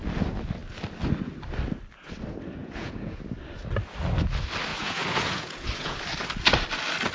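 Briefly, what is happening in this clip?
Irregular crunching and scuffing of snow as a skier shifts about on a steep slope of deep snow.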